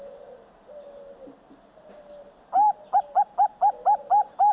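Zebra dove cooing: soft low coos at first, then a quick run of about nine short, loud staccato coos, about four a second.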